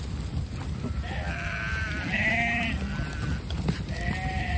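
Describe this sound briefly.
A mob of sheep on the move, several of them bleating.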